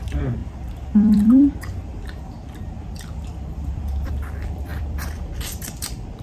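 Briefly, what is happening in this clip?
Close-up mouth sounds of eating sauce-covered barbecue chicken: wet chewing and a run of small sharp smacks and clicks.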